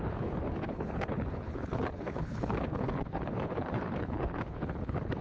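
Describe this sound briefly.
Heavy wind buffeting on the microphone of a camera carried while skiing downhill, mixed with the hiss and scrape of skis running over snow.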